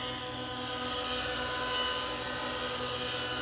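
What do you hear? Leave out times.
Nitro-powered radio-controlled helicopter in flight: a steady, high engine whine with rotor noise that holds nearly the same pitch throughout.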